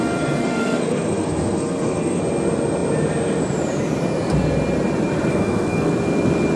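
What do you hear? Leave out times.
SCM Morbidelli M600 five-axis CNC machining centre running: a loud, steady machine noise with high whining tones.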